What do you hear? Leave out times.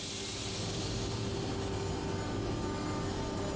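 RER B electric commuter train moving along the platform.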